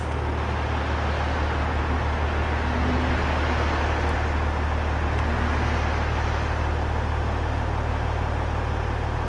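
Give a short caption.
JR East KiYa E195 series rail-carrying diesel train passing on a curve: a low diesel engine drone swells as it approaches, and the wheels squeal high and click over the rail joints as it goes by. The drone runs on steadily after it has passed.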